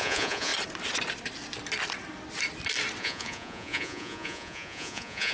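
Irregular light clicks and clinks, like small items being handled, over a steady background hum of a large shop.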